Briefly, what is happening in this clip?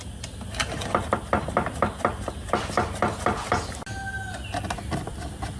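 Screwdriver turning screws into a plastic generator control panel.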